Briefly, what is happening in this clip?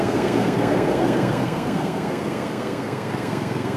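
Background road traffic.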